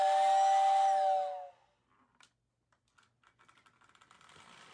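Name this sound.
toy train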